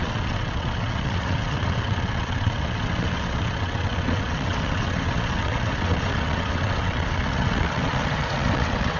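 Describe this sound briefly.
Kubota tractor's diesel engine running while pulling a rotary tiller through soil.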